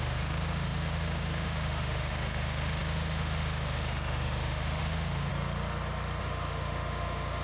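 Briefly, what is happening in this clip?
Vermeer stump grinder's engine running steadily while its cutter wheel works at a stump, the engine note shifting a few times.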